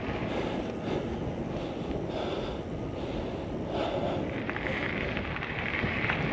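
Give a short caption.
Steady rushing of wind buffeting the microphone.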